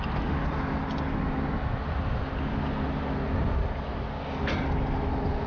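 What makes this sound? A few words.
engine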